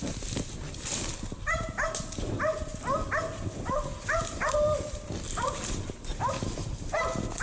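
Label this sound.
dog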